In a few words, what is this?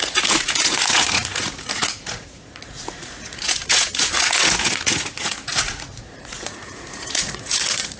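card pack wrapper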